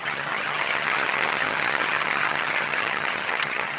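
Audience applauding, a steady spread of clapping that thins out near the end.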